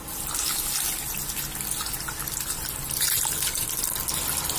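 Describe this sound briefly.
Water being poured from a container into a metal pot of chopped vegetables.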